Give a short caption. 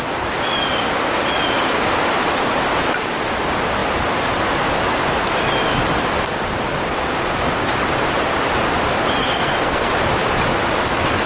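Steady wind rushing through trees, with light creaking from the swaying trunks.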